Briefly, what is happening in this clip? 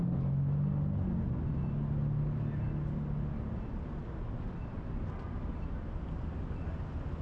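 City street traffic noise.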